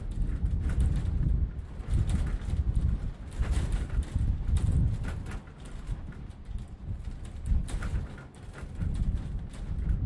Sandown, Isle of Wight, UK - bus shelter in high wind
Number 8 bus shelter, sound of perspex windows rattling against metal frames in high winds. Crashing of the tide audible as well as the wind. Zoom H2n, handheld, recorded whilst standing inside the shelter